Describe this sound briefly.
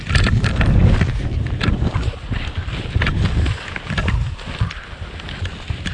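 Wind rumbling on the camera's microphone while skis run through powder and chopped snow, hissing and scraping, with repeated short sharp knocks and clatters from the skis and poles.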